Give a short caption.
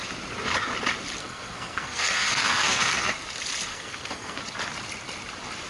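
Choppy sea water sloshing and splashing against the hull of an inflatable boat.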